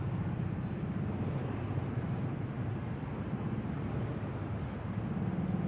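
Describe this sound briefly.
Small motorbike and scooter engines running as a crowded queue of bikes moves off at low speed.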